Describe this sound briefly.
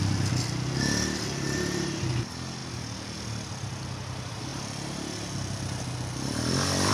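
Quad bike engines running and revving, the engine note climbing and falling back several times as the throttle is opened and eased off.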